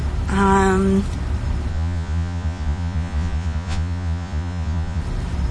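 Steady low rumble of a car driving, heard from inside the cabin. A woman gives a short hummed "mm" about half a second in.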